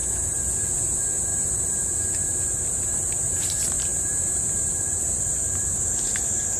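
Outdoor ambience: a steady, high-pitched insect drone over a constant low rumble, with a few faint clicks.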